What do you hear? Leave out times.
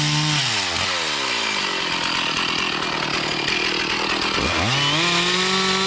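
Chainsaw running at full throttle cutting through teak, its pitch dipping briefly under load several times.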